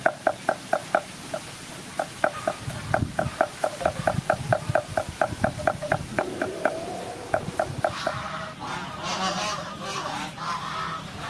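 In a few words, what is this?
cleaver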